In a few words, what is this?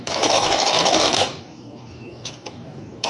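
printing calculator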